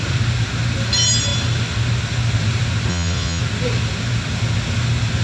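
A steady low mechanical hum with an even hiss, and one short, high-pitched ring about a second in.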